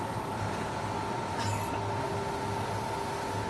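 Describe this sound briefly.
ACME wide-format inkjet printer with Konica 512i printheads running a print job: a steady mechanical hum from its motors with a steady high whine over it.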